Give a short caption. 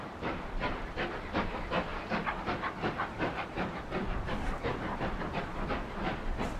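Two GWR 4-6-0 steam locomotives, 6990 'Witherslack Hall' and 4079 'Pendennis Castle', double-heading a passenger train. Their rapid, rhythmic exhaust beats grow steadily louder as the train approaches.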